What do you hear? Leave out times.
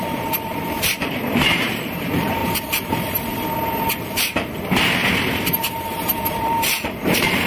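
Forge shop machinery running steadily, with irregular sharp strikes of metal on metal from heavy hammer forging.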